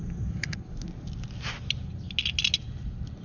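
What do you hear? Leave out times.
Aerosol spray hissing through a thin red straw onto the rusted pivot rivet of an old folding knife.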